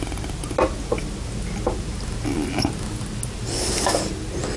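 Spatula scooping saucy pasta out of a frying pan into a plastic container: a handful of faint, sharp clicks and knocks against the pan and container, with a brief scrape just before the end.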